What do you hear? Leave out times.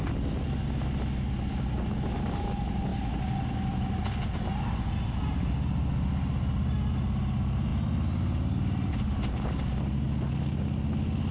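Harley-Davidson motorcycle's V-twin engine running under way, with wind rushing over the microphone.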